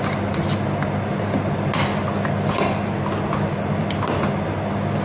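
A handful of light clicks and knocks of a wooden spoon and a red-handled utensil against an aluminium pot while thick, cheesy pasta is stirred, over a steady low hum.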